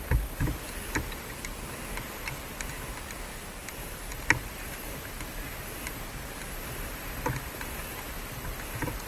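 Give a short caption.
Uneven rumble and scattered small knocks and clicks from a handheld camera being carried and moved, over faint street noise.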